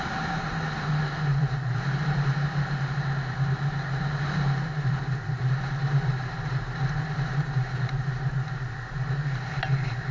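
Steady wind and road noise from a camera moving alongside a road bike at riding speed, with one sharp click about nine and a half seconds in.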